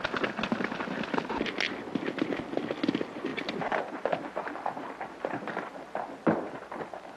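A horse galloping: a rapid, uneven clatter of hoofbeats, with one sharp, louder crack late on.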